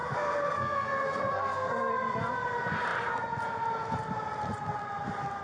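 An emergency vehicle's siren sounding one long, drawn-out tone that falls slowly and steadily in pitch. Soft low knocks come and go underneath it.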